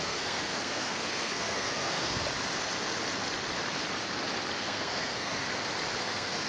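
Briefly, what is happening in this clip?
Floodwater rushing fast over a road and against a wall, a steady, unbroken sound of flowing water. A few short low bumps.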